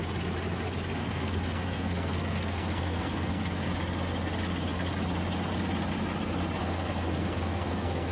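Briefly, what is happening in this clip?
Kubota DC-105X combine harvester running steadily with a low, even drone while it cuts and threshes standing rice.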